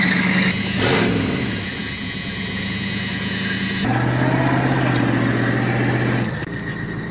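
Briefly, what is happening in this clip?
Car engine running, heard from inside the cabin, its pitch rising and falling a couple of times as it is revved, with a few clicks early on.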